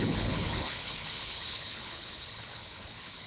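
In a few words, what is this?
frying food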